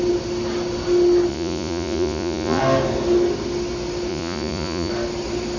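CNC machining center's spindle running an end mill through an RB26 cylinder head, cutting clearance into the lifter-bucket bores for a high-lift camshaft. A steady machine hum with a held tone, louder for a moment about half a second in.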